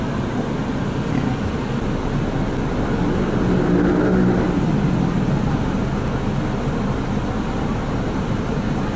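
Steady rumble of a Suzuki Dzire idling while parked, heard inside its closed cabin, with faint muffled voices from outside swelling briefly around three and a half to four and a half seconds in.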